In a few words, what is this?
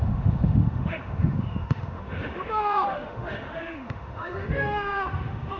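shouting players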